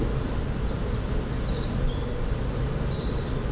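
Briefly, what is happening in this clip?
Steady low rumble of engine noise.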